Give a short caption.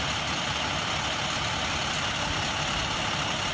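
A heavy truck engine idles steadily.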